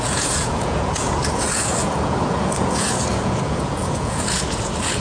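A banana being peeled by hand: faint rustling and soft tearing of the peel, with one sharp click about a second in.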